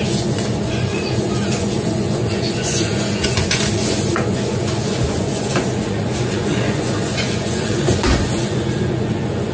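Steady low hum of kitchen equipment, with a few light clicks and knocks of a knife and sausage on a wooden cutting board. One sharp, louder knock comes about eight seconds in.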